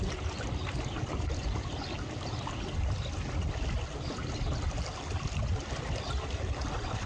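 Wind buffeting the microphone in uneven gusts, a low rumble over a steady outdoor hiss.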